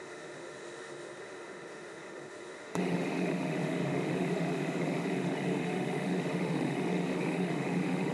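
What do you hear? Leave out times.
Metal-melting furnace running with aluminium casings in its crucible.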